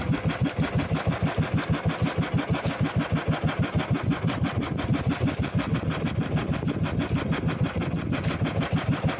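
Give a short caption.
Engine of a motorized outrigger fishing boat (bangka) running at a steady speed, a loud, fast, even chugging beat.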